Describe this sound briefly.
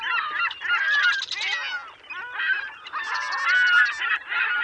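A flock of herring gulls calling: many short calls rising and falling in pitch and overlapping one another.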